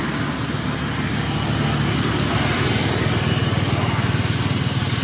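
A vehicle engine running steadily, a low, even drone.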